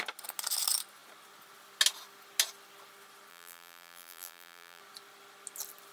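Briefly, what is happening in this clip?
Kitchen sounds of making instant coffee: many sharp clinks of a spoon, jar lids and a ceramic mug, with a few short rushes of water. A faint steady hum runs underneath.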